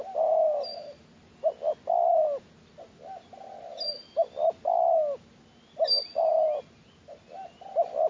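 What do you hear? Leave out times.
Spotted dove cooing.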